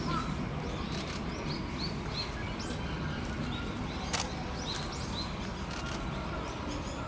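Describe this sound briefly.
Small birds chirping in short, repeated calls over a steady low background hum, with a few sharp clicks.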